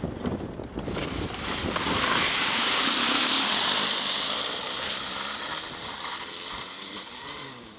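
Taiga Nomad electric snowmobile running through wet, heavy snow: a broad hiss from the track and snow builds, peaks and fades away. A faint, wavering electric-drive whine is heard near the end, with wind buffeting the microphone at the start.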